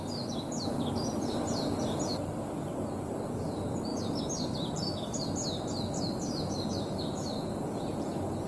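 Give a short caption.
Japanese white-eye singing.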